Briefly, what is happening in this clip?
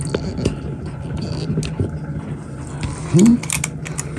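Hands working at a watch bench: a sharp click.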